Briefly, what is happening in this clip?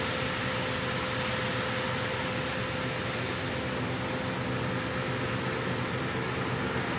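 Claas Lexion 670 combine harvester cutting barley, its engine and threshing machinery running with a steady hum of several held tones over a rushing noise. It grows steadily louder as the machine comes close.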